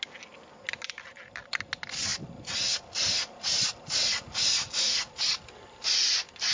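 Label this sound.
spray paint can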